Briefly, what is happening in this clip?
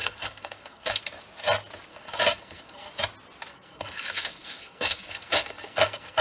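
Folded paper pages torn against the edge of a steel ruler in a series of short rips, leaving a rough, jagged torn edge.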